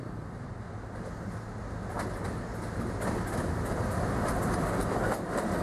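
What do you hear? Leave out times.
VL11M electric locomotive approaching with a steady hum that grows louder.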